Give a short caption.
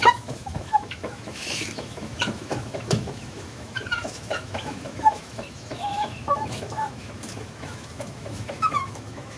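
A flock of farmyard fowl, with helmeted guinea fowl feeding on the ground, giving short clucking calls scattered throughout.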